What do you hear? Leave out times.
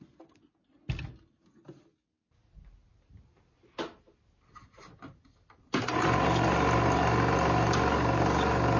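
Bell & Howell FilmoSound 1500-series 16mm projector handled with a few light knocks and clicks.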